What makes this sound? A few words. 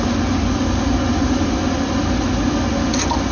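metal prying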